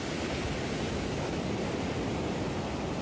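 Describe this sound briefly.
Ocean surf breaking and washing up a sandy beach: a steady rush that swells and eases as each wave comes in.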